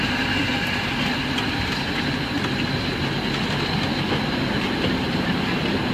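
Narrow-gauge park railway coaches rolling slowly past as the train pulls out, their wheels running steadily on the rails.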